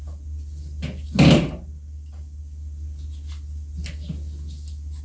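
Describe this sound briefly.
Garden shears cutting through tough, woody antler reishi stems at the grow block.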